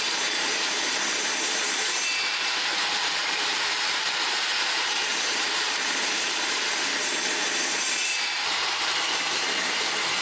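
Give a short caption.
Benchtop table saw running steadily, its blade cutting passes through a small wooden block to form a slot.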